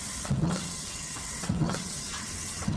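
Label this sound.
stamping press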